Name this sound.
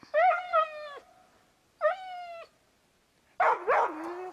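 dog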